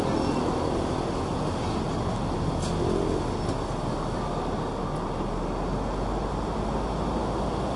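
Steady low rumble of busy city road traffic, cars and motorcycles, with no single vehicle standing out.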